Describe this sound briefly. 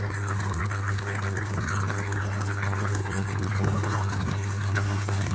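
Taro curry (chamadumpa pulusu) bubbling and simmering in a pan, over a steady low hum.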